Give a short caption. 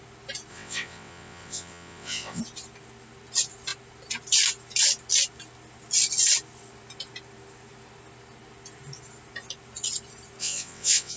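Sheets of torn painted paper being handled and shuffled: short, irregular crackling rustles, some in quick clusters, over a faint steady hum.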